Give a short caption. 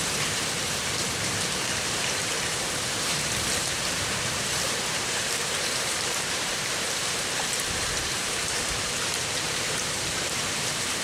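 Steady rain from a squall-line thunderstorm, with scattered sharp drop ticks.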